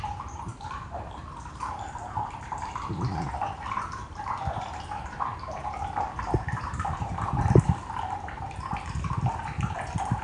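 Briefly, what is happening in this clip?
A thin stream of tap water runs from a bidet faucet into the ceramic bowl with a steady trickling splash. A few soft thumps come in between.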